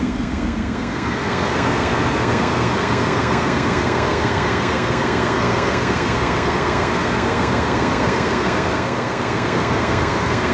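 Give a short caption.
Ship's engine-room machinery running.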